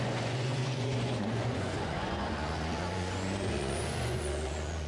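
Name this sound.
bus engine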